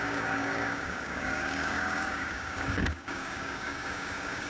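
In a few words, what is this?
motorcycle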